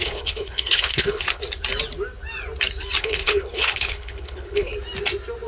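A kitten's claws clicking and scratching on a woven wicker basket as it pounces and tumbles with a toy. A few faint, high kitten mews come through, about two seconds in.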